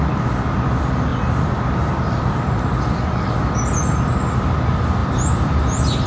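Steady low rumble of background noise with a faint steady hum. From about four seconds in, a bird gives short high chirps, about two a second.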